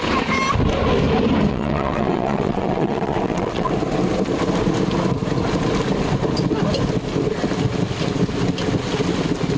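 Wind buffeting the microphone as a loud, uneven rumble, over the steady hiss of rain.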